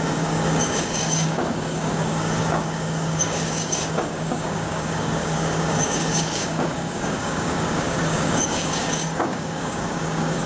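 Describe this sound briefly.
Pacific Y420A automatic meat bandsaw running, its motor humming steadily.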